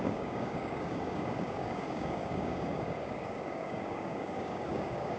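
Steady vehicle and road noise from moving through city traffic, with engines running nearby.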